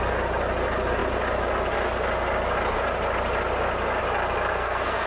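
Poultry transport truck's engine idling steadily, a constant low hum with a dense mechanical noise over it.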